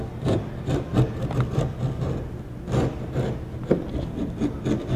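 Fingers rubbing and pressing sandpaper-like scooter griptape, a scratchy sound in irregular strokes, about two or three a second.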